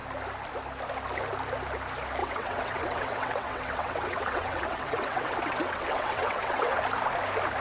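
Creek water running: a steady, even sound of flowing water.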